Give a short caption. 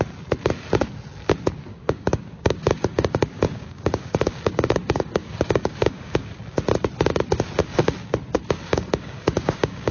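Fireworks display.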